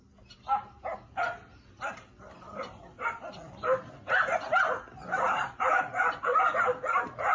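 A litter of 13-week-old Labrador retriever puppies barking: single barks at first, then louder, rapid, overlapping barking from about four seconds in. The pups are squaring off over a spot in a dominance game, and the barking is getting aggressive.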